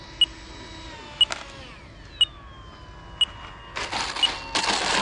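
Stinger 90 Extreme's 90 mm electric ducted fan whining and falling in pitch as the jet rolls out after landing, with a short high beep about once a second. A louder rushing noise comes in near the end.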